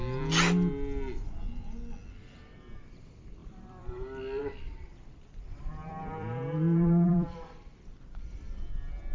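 Cows mooing three times: a long moo about half a second in and another about five and a half seconds in, each rising then falling in pitch, with a shorter call between them.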